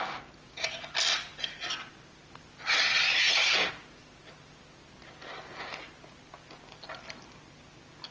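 A cracked iPad mini 2 rubbing and scraping on the work surface as it is handled and turned over. Two short rasps, the second and louder one about three seconds in, with scattered clicks and light taps of a metal pry tool at the tablet's edge.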